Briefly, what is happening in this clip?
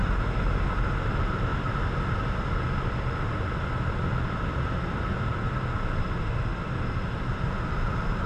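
Cessna 172's piston engine and propeller droning steadily, heard inside the cockpit with a rushing airflow hiss.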